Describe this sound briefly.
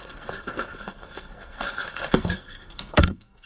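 Handling noise as a propane gas regulator and hose are lifted out of a cardboard box: packaging rustling and light metallic clinks.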